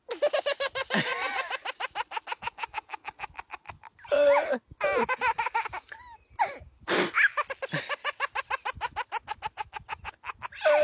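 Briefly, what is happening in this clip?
Two short puffs of breath as a dandelion clock is blown.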